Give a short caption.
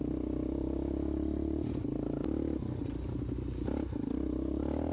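Yamaha Warrior 350 quad's freshly rebuilt single-cylinder four-stroke engine running under way through its break-in ride, its note shifting with the throttle.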